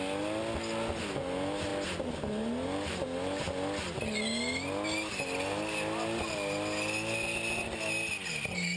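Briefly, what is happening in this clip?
Nissan Cefiro's RB25DET turbocharged straight-six revving hard over and over.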